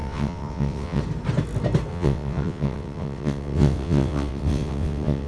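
Express passenger coach's wheels clattering over rail joints as the train pulls out of the station, a steady rumble with irregular sharp knocks a few times a second, heard at the coach's open door.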